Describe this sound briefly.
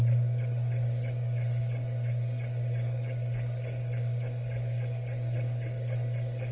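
3D printer running, with a steady whine from its motors.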